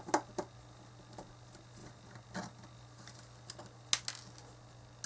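A few faint clicks and taps of a small screwdriver on the sheet-metal chassis of a car stereo's CD mechanism as tiny side screws are undone, the sharpest about four seconds in.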